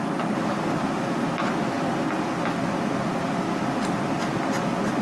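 Knife clicking and tapping against a cutting board as raw red clam flesh is sliced and trimmed: one sharp click about one and a half seconds in, a couple of fainter ones after it, and a quick run of light ticks near the end. A steady hum runs underneath.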